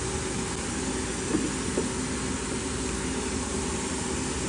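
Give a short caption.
Toyoda FV1165 CNC vertical machining center running under power: a steady mechanical hum with a hiss.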